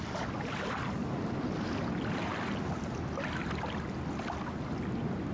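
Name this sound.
boat waves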